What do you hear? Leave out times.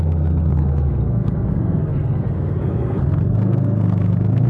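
Yamaha MT-07's parallel-twin engine under way.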